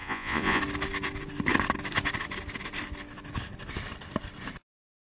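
Mountain bike rattling and clicking as it rolls over brick paving, picked up by a camera mounted on the bike. The sound cuts off abruptly near the end.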